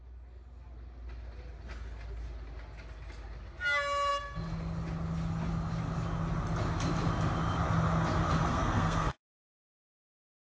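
Diesel passenger train pulling into a station, its rumble building steadily. Its horn sounds once, briefly, about four seconds in. The engine's steady drone and wheel noise then pass close by, growing louder, until the sound cuts off abruptly near the end.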